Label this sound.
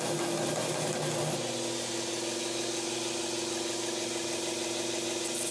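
belt grinder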